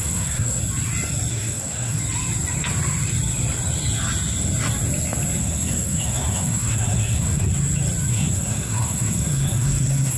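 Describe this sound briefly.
Outdoor ambience: faint, scattered bird chirps over a low, steady rumble.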